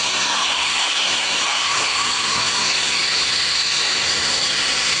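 Electric angle grinder with a cut-off disc cutting through a metal pipe: a steady high-pitched whine over the hiss of the disc biting the metal, a little sharper in the second half.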